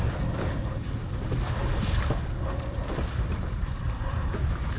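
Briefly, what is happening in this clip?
Wind buffeting the microphone in a heavy, steady rumble, over water sloshing and splashing against a boat's bow.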